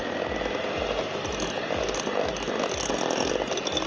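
Electric hand mixer running steadily, its beaters whipping cream cheese, icing sugar and cream in a glass bowl.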